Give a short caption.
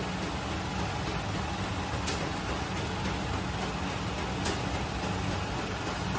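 Automatic flatbread oven machine running with a steady low hum and noise.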